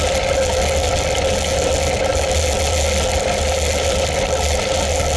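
Mountain bike riding along a gravel path: steady, loud rumble of wind on the camera microphone mixed with tyre noise on the gravel, with a faint steady hum underneath.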